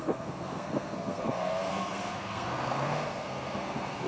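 A BMW E36 3 Series drifting: its engine revs in rising and falling notes as it slides, with its tyres squealing and smoking, and a climb in pitch near the end as it pulls away.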